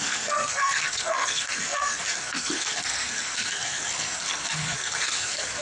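A metal spoon scraping and clicking against bowls as thick fritter batter is stirred and scooped, with one sharp click about two seconds in. Faint short animal calls sound in the background.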